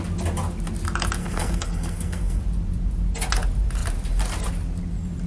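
Irregular light clicks, taps and knocks of clutter being handled and shifted, over a steady low hum.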